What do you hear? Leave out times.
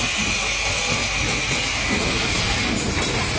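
Automated LED bulb assembly machine running: a steady hiss over a low mechanical rumble.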